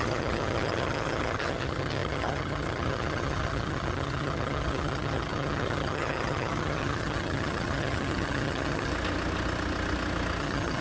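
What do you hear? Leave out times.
Tractor diesel engine running steadily, with a few brief spells of louder noise on top.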